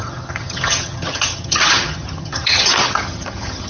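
Footsteps crunching over debris: broken wood, rubble and dead leaves on a littered floor. The crunches come irregularly, the loudest about two and three seconds in.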